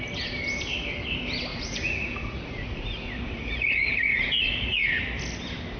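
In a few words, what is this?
birds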